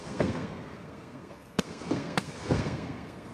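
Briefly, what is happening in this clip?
Aerial fireworks display.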